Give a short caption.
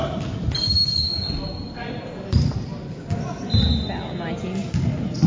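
Basketball bouncing on a hardwood gym floor during play, with repeated dribbling thuds and a few short high sneaker squeaks, amid voices echoing in the large hall.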